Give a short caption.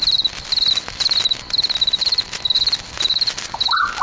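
Night-time chorus of insects and frogs.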